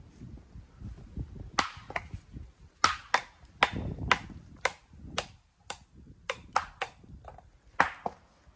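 Irregular sharp clacks of walling stone knocking on stone, about fifteen, some in quick runs a third of a second apart, each with a short ring.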